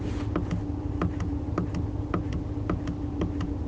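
Short plastic clicks of the Ram 1500's steering-wheel menu buttons being pressed, about six evenly spaced presses, one every half second or so, over a steady low hum from the idling V8.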